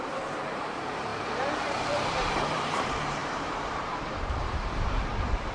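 Busy city street ambience: road traffic running by, with passers-by talking faintly. A deeper rumble from a passing vehicle builds near the end.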